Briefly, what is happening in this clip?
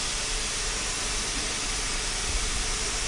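A steady hiss with a low hum beneath it, unchanging throughout.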